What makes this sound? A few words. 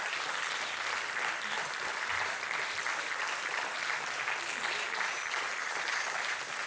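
applause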